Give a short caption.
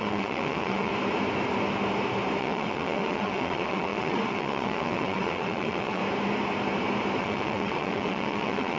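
Steady running noise inside an electric passenger train's driver's cab at speed: a continuous rumble and hiss with a steady low hum underneath, unchanging throughout.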